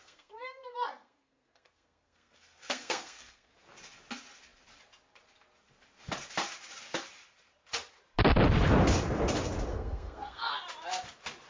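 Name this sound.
gunshot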